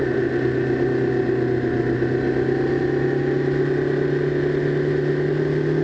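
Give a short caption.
Motorcycle engine running hard at speed, heard onboard, held in one gear.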